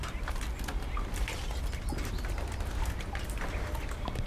Piramida, Maribor, Slovenia - drops onto things
drops (and brick) dripping from a damaged old roof onto different kind of things - pipes, stones, jars, toad - human and sheep voices from afar